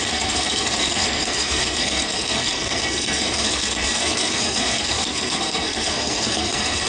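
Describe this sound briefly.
Aluminum MIG welding arc from a spool gun.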